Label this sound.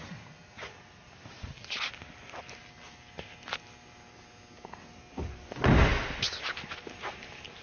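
car door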